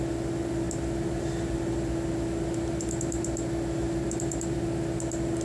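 Quick runs of light clicks, four or five at a time, from scrolling a web page on a computer, over a steady low hum.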